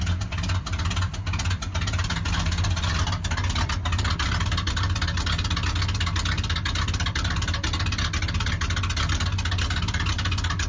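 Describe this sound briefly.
Chevrolet C10 pickup's 350 small-block V8 idling through its exhaust.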